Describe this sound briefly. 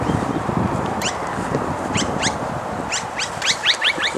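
Birds calling in repeated rapid chattering trills, coming in short bursts again and again.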